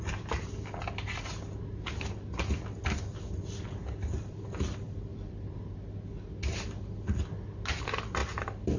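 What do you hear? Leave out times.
Kitchen prep handling: scattered light clicks and taps of a fork and knife against paper plates while biscuit dough and diced vegetables are worked, over a steady low hum.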